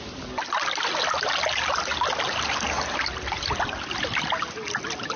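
Seawater lapping and splashing close against a phone held at the water's surface, a dense run of small irregular splashes and drips starting about half a second in.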